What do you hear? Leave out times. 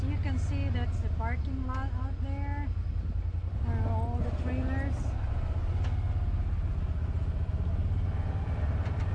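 Can-Am Maverick side-by-side running with a steady low engine drone, heard from inside its open cab.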